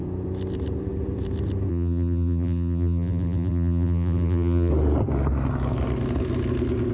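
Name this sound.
car engine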